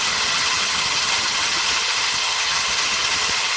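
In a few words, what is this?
jigsaw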